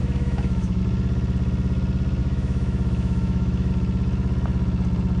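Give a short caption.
Small Yanmar diesel engine of a Daewoo Solar 010 mini excavator running steadily. Its note dips and shifts several times as the hydraulic boom and arm are worked.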